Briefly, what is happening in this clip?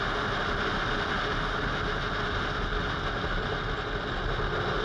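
Wind rushing over a motorcycle-mounted camera at road speed, with the motorcycle engine's steady drone underneath, its note creeping slowly up in pitch a few times.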